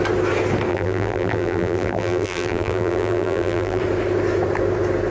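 Scattered small clicks and rubbing of plastic as a toy drone's remote controller is handled and its buttons pressed, over a steady low hum.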